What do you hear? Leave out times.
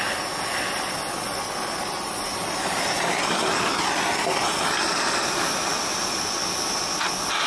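Handheld propane torch burning with a steady hiss, its flame heating a steel bar held in a vise.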